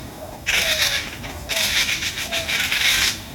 Soundscapes > Nature
Sonido aves parque El Picacho Honduras
Sound of different birds in El Picacho national park in Honduras.
ambient, birds, field-recording, honduras, park